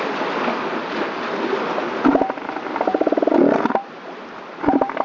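Steady rush of surf, and from a little past one and a half seconds in, elephant seals calling in several bouts of rapid, throaty pulses.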